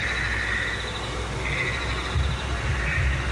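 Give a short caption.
Outdoor frog and insect chorus.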